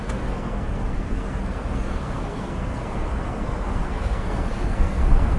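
City street traffic noise: a steady rumble of passing vehicles that grows louder near the end.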